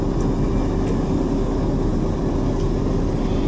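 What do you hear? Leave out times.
Steady hum inside a running car's cabin: an even rush of noise with a constant low tone.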